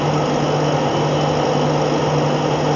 Tascam DR-05. Recorded by me.